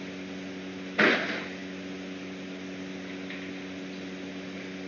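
A steady electrical or machine hum in a small room, with one short noisy burst about a second in.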